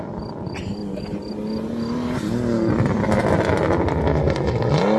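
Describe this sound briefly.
Rally car engine revving hard, its pitch repeatedly rising and dropping with throttle and gear changes as the car works through a tyre slalom.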